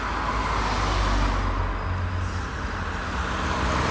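Volkswagen Golf GTI driving past, its turbocharged four-cylinder engine a low steady rumble that grows louder as the car approaches, with tyre and road noise.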